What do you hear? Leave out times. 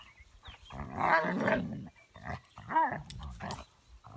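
Two Anatolian shepherd dogs, a puppy and an adult, play-fighting.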